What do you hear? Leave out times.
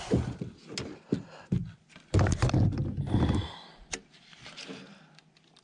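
Dull thumps, knocks and rustling of handling inside an inflatable kayak, as a just-landed bass and a fishing rod are moved about.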